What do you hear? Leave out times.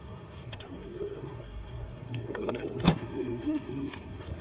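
Sharp clicks and taps of broken ceramic tile pieces being set and pressed into mortar.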